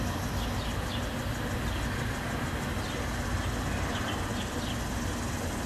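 Outdoor ambience: insects chirping in a fast, even pulse, with short high bird chirps every second or so, over a low steady rumble.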